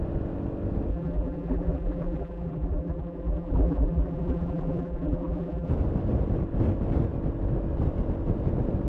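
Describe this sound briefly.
Yamaha XMAX 300 scooter's single-cylinder engine running at a steady cruising speed, with wind noise on the microphone.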